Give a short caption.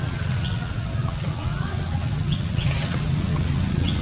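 Steady high-pitched drone of insects over a low background rumble, with occasional short rising-and-falling calls and two sharp clicks.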